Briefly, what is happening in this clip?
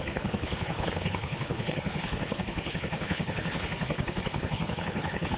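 Boeing CH-47 Chinook tandem-rotor helicopter hovering: a loud, steady, rapid rotor beat with its twin turboshaft engines running.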